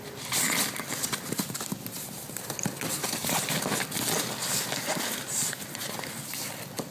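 Irregular taps, scratches and rustles on the nylon mesh and fabric of a soft-sided pet pen, as a small dog paws and plays at a hand through it.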